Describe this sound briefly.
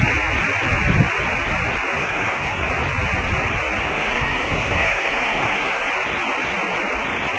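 Steady hiss of static on a nest camera's audio feed.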